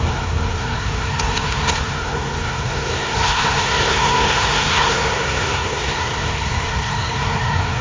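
Custom-built FPV racing quadcopter's motors and propellers whining as it lifts off. The whine swells louder and higher about three seconds in, then steadies, with a quick run of sharp clicks about a second in.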